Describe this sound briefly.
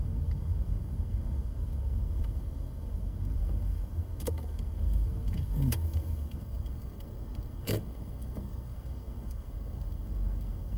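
Car driving slowly, heard from inside the cabin: a steady low road rumble.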